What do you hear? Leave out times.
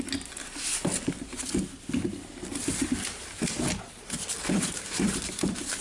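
Workshop handling sounds: a steel hex key clinking and clicking against a metal drill chuck, mixed with the rustle of work gloves.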